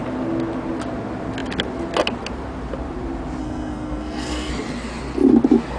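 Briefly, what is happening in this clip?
Light mechanical ticks and clicks from an antique Singer 48K hand-crank sewing machine's mechanism as it is handled.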